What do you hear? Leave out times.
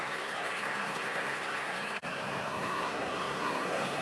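Trabant 601's freshly overhauled two-cylinder two-stroke engine running steadily at idle.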